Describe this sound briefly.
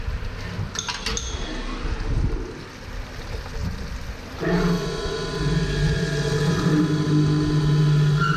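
Automatic drilling and chamfering machine running its cycle on a valve lifter.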